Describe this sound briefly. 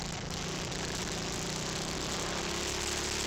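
Go-kart engine heard on board at full throttle, loud. Its pitch climbs slowly along the straights and falls away several times as the kart slows for corners. A steady rushing hiss runs over it.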